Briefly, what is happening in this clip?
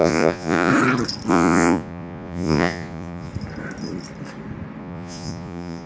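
Maltese puppy growling in play.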